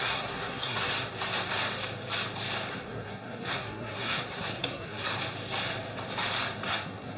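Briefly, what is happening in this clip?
A steady low machine hum under a rushing air noise that swells and fades again and again, from the compressed-air spray-painting equipment in the booth.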